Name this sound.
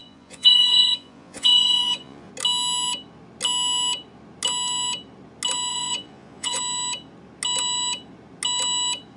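fire alarm horn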